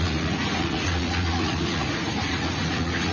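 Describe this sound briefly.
Water running steadily, an even rushing noise that does not change.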